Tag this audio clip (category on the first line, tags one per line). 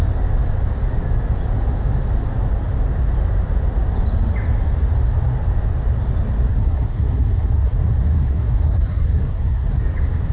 Soundscapes > Nature
alice-holt-forest
field-recording
meadow
natural-soundscape
nature
phenological-recording
raspberry-pi
soundscape